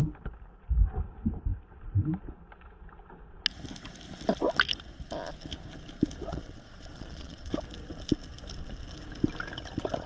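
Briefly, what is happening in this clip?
Water sloshing and gurgling as heard underwater, with scattered clicks and knocks.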